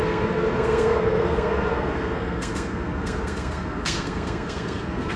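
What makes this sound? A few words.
boat motor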